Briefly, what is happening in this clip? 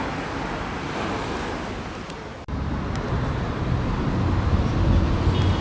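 Cercanías Madrid electric commuter train moving through a station.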